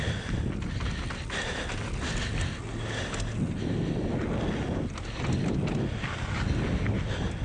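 Mountain bike descending a dry dirt trail at speed: wind rushing over the camera microphone, tyres running on loose dirt, and scattered knocks and rattles from the bike over bumps.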